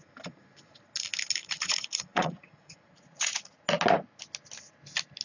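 Crinkling of a trading-card pack wrapper being handled, then scissors cutting it open, with two louder cuts about a second and a half apart near the middle, and light clicks of cards being handled.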